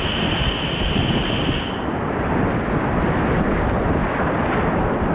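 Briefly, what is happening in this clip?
Whitewater of a steep alpine river, the upper Ötztaler Ache, rushing loudly and continuously around a kayak, heard as a dense noise with buffeting on the microphone.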